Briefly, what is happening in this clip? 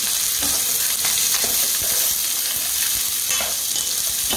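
Hot oil sizzling in a nonstick frying pan as dried red chillies, chopped onions and curry leaves fry in it, with scattered light taps and scrapes of a spoon stirring.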